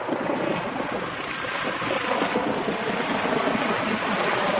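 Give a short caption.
AgustaWestland AW139 twin-engine helicopter flying low overhead: a continuous rotor and engine sound whose tone sweeps as it passes over.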